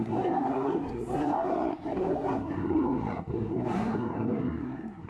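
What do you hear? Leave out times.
A pride of lions growling loudly and continuously over a zebra carcass as they feed, several animals' growls overlapping; the sound of lions squabbling over a kill.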